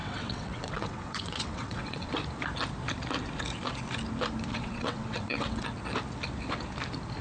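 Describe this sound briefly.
Close-miked, faint mouth sounds of someone eating mussels: chewing with many small, quick wet clicks and smacks.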